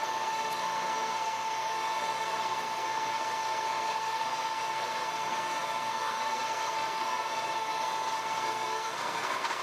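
Vertical milling machine spindle running while a drill just under 9/16 inch is fed steadily down through an aluminium shovelhead cylinder head, a steady loud whine over cutting noise. Near the end the tone shifts slightly higher as the drill breaks through the head.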